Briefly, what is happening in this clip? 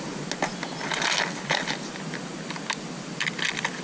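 Clear plastic tackle box of hard fishing lures being handled and opened: irregular light clicks and rattles of plastic on plastic.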